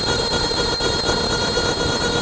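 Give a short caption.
Front axle of a 1989 Toyota pickup driven in four-wheel drive, heard close up at the right front wheel: a steady whine at an even pitch over loud road and wind rush.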